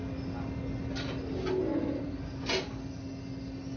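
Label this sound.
ferry stairway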